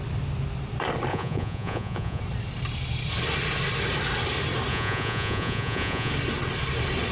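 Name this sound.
garden hose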